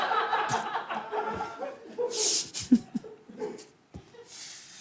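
Studio audience laughing after a joke. The laughter is loudest at the start, dies away over the first couple of seconds, and is followed by a few scattered chuckles.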